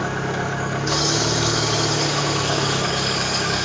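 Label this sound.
car engine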